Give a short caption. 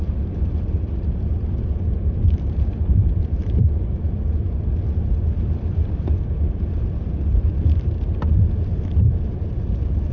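Wind buffeting the phone's microphone: a steady low rumble with frequent irregular gusty thumps.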